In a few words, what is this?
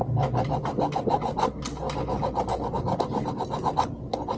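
rasping tool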